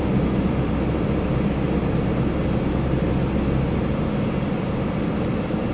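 A car driving slowly on a road, with a steady low engine hum and tyre noise. The hum eases off about two-thirds of the way through.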